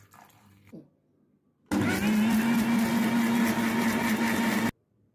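Electric mixer grinder running in short bursts for about three seconds, blending guava pieces with honey in its steel jar: a loud, steady motor hum that starts and cuts off suddenly. Before it, a brief soft clatter.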